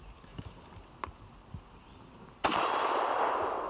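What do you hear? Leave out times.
Century Arms C39 V2 AK-pattern rifle in 7.62x39 firing semi-automatically at an AR-500 steel target, each shot ringing out with the clang of the bullet striking steel.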